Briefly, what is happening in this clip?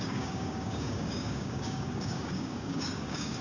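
Fuel tank wagons of a freight train rolling past on the adjacent track. A steady rumble runs throughout, with the wheels clicking over rail joints.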